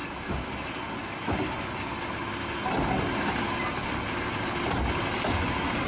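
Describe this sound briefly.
Peterbilt 320 automated side-loader garbage truck running and stopping.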